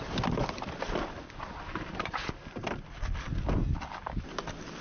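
Footsteps on gravel and dirt with irregular handling knocks, and one louder thump a little past halfway.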